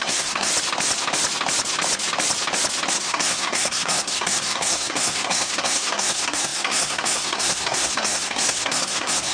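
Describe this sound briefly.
Carton folder-gluer machine running at production speed, a fast, even mechanical clatter of repeated knocks as 6-bottle carrier blanks are fed through its belts and nick breaker.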